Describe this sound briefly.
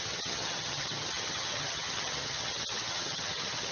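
Steady rushing of Munising Falls.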